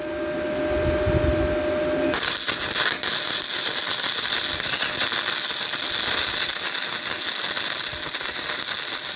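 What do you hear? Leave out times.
A faint steady hum.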